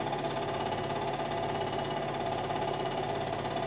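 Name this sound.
background hum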